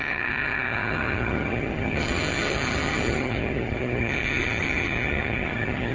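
A woman breathing slowly and faintly, about three soft breaths a couple of seconds apart, as she relaxes at the end of a breathing exercise.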